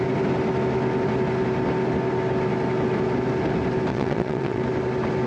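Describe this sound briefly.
Bass boat's outboard motor running steadily at speed under way, a constant engine drone with a held tone and the rush of air and water over the hull.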